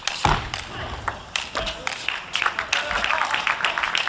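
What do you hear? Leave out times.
Table tennis rally.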